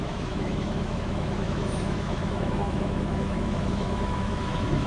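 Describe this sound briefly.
Steady low rumble and rush of a passenger ferry under way at sea: engine drone mixed with the wash of water foaming along the hull.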